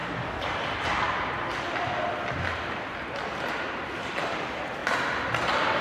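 Ice hockey play in an arena: a steady hiss of skates and rink noise, broken by several sharp knocks of sticks and puck, with voices calling out. The noise grows louder about four and a half seconds in.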